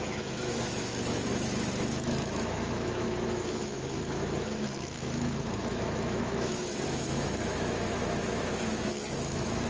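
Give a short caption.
LASKI F500H stump grinder running hard as its cutter wheel grinds into an ash stump. It makes a steady loud engine-and-chipping noise.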